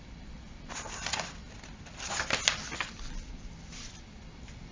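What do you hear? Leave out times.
Sheets of printed paper rustling and crinkling as pages are flipped over and back, in several short bursts.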